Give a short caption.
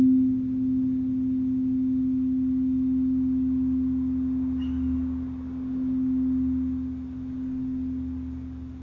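A singing bowl rubbed around its rim with a mallet, giving one steady, nearly pure low tone that pulses slowly in loudness.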